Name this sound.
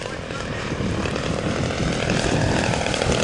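model airplane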